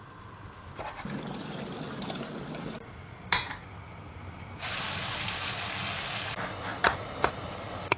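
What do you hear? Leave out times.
Kitchen cooking sounds over a series of short cuts: pork slices sizzling in a frying pan and water boiling in steel pots on a gas stove.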